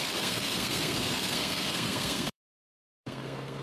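Heavy rain pelting a car's roof and windshield, heard from inside the cabin as a loud, steady hiss. It cuts off abruptly about two and a half seconds in, and after a brief silence a quieter steady cabin noise with a low hum follows.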